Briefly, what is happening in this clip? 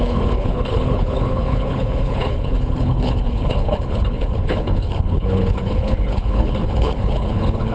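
Toyota pickup rally truck's engine heard from inside the cabin, revving up and dropping again through gear changes again and again at racing pace, over a constant heavy rumble of tyres on the dirt road.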